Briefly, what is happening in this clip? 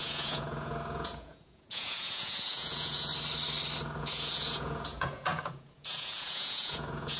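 Airbrush spraying matte varnish in about nine short hissing bursts with pauses between, a steady low hum beneath the hiss.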